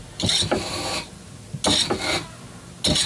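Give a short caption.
Hand-held wool comb swept again and again through fine fiber on a clamped stationary comb.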